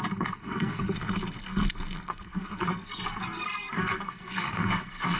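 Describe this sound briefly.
Small Optimist sailing dinghy underway in choppy water: water slapping and splashing against the hull, with frequent irregular knocks and wind noise.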